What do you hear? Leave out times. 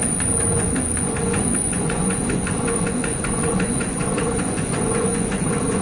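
DABA DBGS-370B label finishing machine running: a steady mechanical hum with a rhythmic pulse and fast fine ticking under a thin high whine.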